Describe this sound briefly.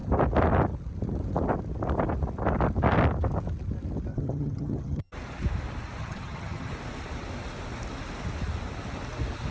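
Floodwater rushing down a street in a heavy storm, with gusts of wind buffeting the microphone. After a sudden cut, a steady hiss of wind and rain. After another cut, a car driving through floodwater: a steady low engine drone in the cabin with the wash of water under it.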